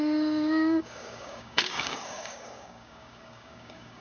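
A child's voice holding a drawn-out 'Mosh' on one slightly rising note, ending about a second in. Near the middle comes a single sharp clack with a short rattle after it, as a small plastic Gogo's Crazy Bones figurine strikes a wall of wooden toy blocks.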